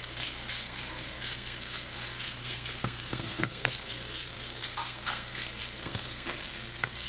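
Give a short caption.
Fried rice with beef, onion and carrot sizzling in a hot frying pan as it is stirred and tossed, with a spatula scraping and tapping against the pan in scattered sharp knocks. A steady low hum runs underneath.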